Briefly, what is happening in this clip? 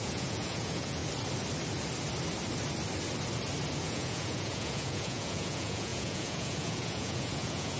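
Mountain stream rushing and cascading over boulders: a loud, steady rush of white water.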